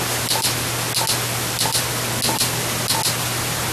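Plastic keypad buttons on a Wouxun KG-UV8D handheld radio being pressed one after another as its menu is scrolled. Each press gives a click pair, press and release, repeating at a steady pace of about one press every two-thirds of a second.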